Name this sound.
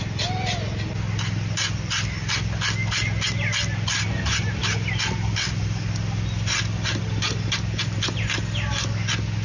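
knife scraping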